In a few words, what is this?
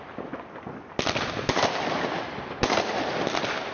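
fireworks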